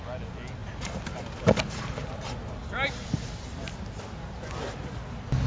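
A single sharp thump about one and a half seconds in, then a fainter knock, over faint distant voices. A steady low rumble comes in near the end.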